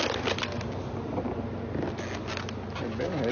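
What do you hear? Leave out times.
Latex twisting balloons squeaking and rubbing against each other as they are twisted and locked by hand, in a run of short sharp squeaks and rubs.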